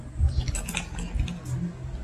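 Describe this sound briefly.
Metal spoon stirring shaved-ice halo-halo in a plastic cup: irregular clicks, scrapes and crunches of spoon against ice and the cup's side.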